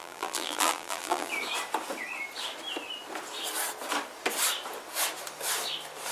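Hands and a plastic Bushwacker Trail Armor rocker panel cover scuffing and rubbing against the truck's rocker panel, with light knocks as the piece is fitted. A few faint bird chirps come in around the middle.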